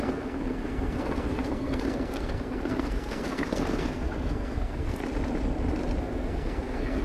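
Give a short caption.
Mountain bike riding fast down a packed-dirt trail: steady wind rush over the camera microphone mixed with tyre noise on the dirt.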